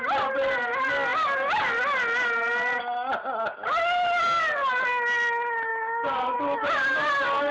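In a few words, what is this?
dog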